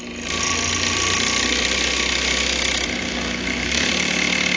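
Penn State Industries pen finishing station's electric motor running, with a loud rough rubbing noise starting about half a second in as a bar of polishing compound is pressed against the spinning cloth buffing wheel to load it.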